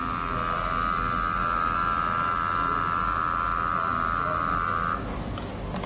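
Sampling pump of a Dansensor headspace gas analyser running steadily as it draws gas through a needle from a coffee capsule for an oxygen test, then cutting off suddenly about four and a half seconds in.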